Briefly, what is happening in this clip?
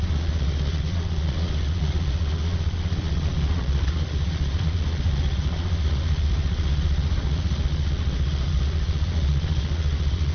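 Steady drone of a small motor vehicle's engine, heard from on board as it drives along a rain-soaked road, over an even hiss of rain and wet road noise.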